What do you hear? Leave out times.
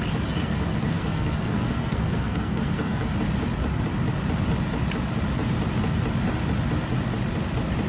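Syringe pump motor running steadily as it pushes fluid into a microfluidic chip: a low, even hum with a faint steady whine above it.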